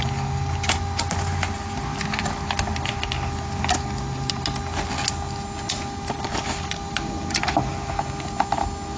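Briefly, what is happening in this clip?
Irregular small clicks and rattles of a plastic wiring-harness connector being handled and worked into place behind a car headlight, over a steady hum.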